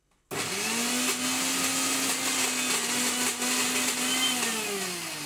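Electric mixer grinder (mixie) switched on about half a second in, its motor running steadily at a fixed pitch while grinding cooked toor dal and jaggery into a fine paste, then spinning down with a falling pitch near the end.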